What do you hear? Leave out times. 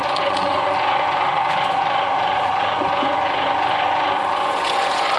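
Twin-shaft shredder running with a steady motor-and-gearbox whine and hum while its toothed cutter blades chew into green papaya.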